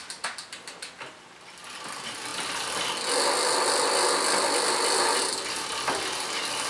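Bicycle rear freehub ticking in a quick run of clicks that fade out. Then the drivetrain spins up as a pedal is turned by hand: chain, cassette and rear wheel with its disc rotor running in a steady whir from about two and a half seconds in.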